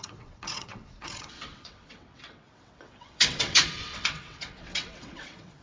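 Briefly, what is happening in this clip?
Socket ratchet wrench clicking while a bolt on an exhaust hanger bracket is tightened: short runs of sharp clicks with pauses between them.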